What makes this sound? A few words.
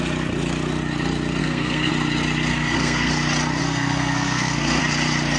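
power tiller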